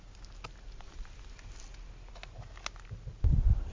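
Light crackles and clicks of dry leaves and twigs being stepped on, with heavier low thumps of handling near the end.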